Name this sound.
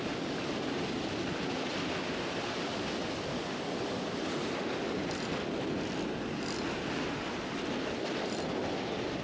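waves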